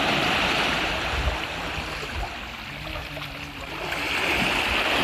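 Sea waves surging up a concrete slipway in white foam and washing back. The rushing swells at the start, eases off, then swells again about four and a half seconds in.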